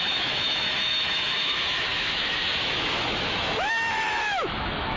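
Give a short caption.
Jet airliner landing low overhead.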